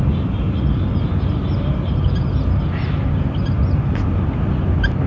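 Cats and kittens crunching dry kibble: faint irregular crackles and ticks, with two sharper clicks near the end, over a steady low background rumble.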